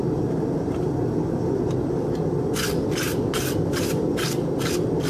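Steel wire brush scrubbing red-hot steel handle stock on the anvil to clear off forge scale, in quick even strokes of about two and a half a second that start a little under three seconds in. Under it runs the steady noise of the propane forge.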